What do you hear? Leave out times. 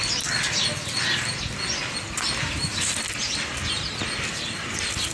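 Small birds chirping with many short calls, over a few faint clicks and crackles of a dried cow-dung crust being picked off a roasted egg by hand.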